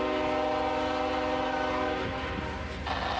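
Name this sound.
train horn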